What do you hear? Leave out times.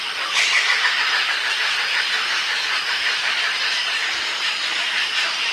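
Steady din of a large egret colony, many birds calling at once.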